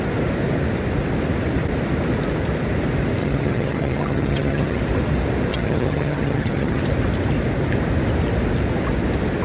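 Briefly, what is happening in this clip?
Shallow river running steadily over a rocky bed: a constant, even rush of water.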